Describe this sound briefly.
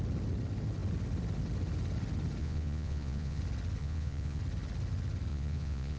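Helicopter engine and rotor noise heard from inside the cabin: a steady low drone.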